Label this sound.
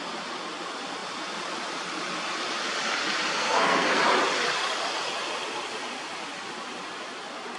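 ambient noise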